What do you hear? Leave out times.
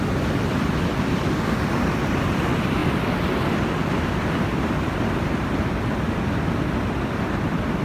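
Heavy floodwater rushing through the gates of a river headworks and churning below the weir: a loud, steady, unbroken rush.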